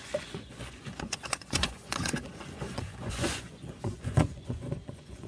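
Fabric tool pouch rustling, with light clicks and scrapes of hands fitting it onto a plastic mounting bracket, and a short rustle about three and a half seconds in.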